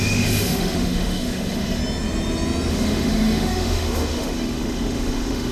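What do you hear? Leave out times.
MAN Lion's City G articulated CNG bus heard on board while driving, its Voith automatic gearbox and engine whining in several pitches that rise and fall again and again as the bus speeds up and slows, over a steady low hum and road rumble.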